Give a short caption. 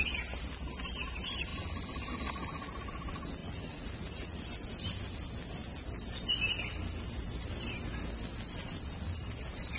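A loud, steady chorus of insects: a dense, high-pitched buzz with a fast pulse, unbroken throughout. Faint short chirps sound now and then beneath it.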